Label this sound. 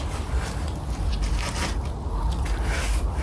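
artificial grass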